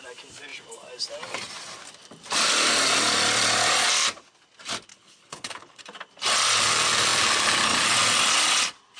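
A DeWalt cordless reciprocating saw cuts into a boat's rotted fiberglass-and-wood floor in two runs of about two seconds each, the first starting about two seconds in. Before the first run there are scattered small knocks and scrapes of debris.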